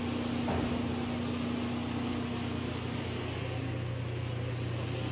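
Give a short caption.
Spray booth exhaust fan motor running with a steady low hum as it pulls air out through the booth's filter.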